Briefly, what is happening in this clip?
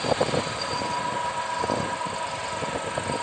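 NH26 engine lathe running, turning a long shaft, with a steady high tone over a rattling, grating noise.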